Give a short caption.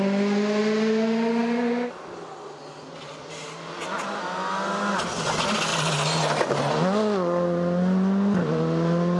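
Rally car engines revving hard at close range, a Peugeot 208 among them, climbing and dropping in pitch through gear changes and lift-offs. There are bursts of tyre noise on loose gravel.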